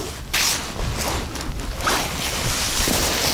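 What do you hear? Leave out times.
Snow crunching underfoot and winter clothing rustling: a few separate crunches.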